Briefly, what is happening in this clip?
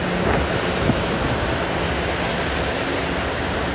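Wind buffeting the microphone over a steady low machinery hum from the bulk carrier.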